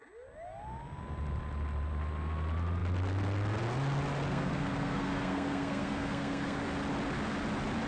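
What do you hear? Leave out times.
Electric motor and propeller of an E-flite Pitts radio-controlled biplane, heard from a camera on the plane.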